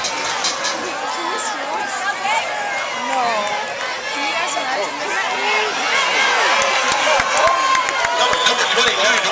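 Football stadium crowd shouting and cheering during a punt return, many voices at once, swelling about five and a half seconds in, with a run of sharp clicks near the end.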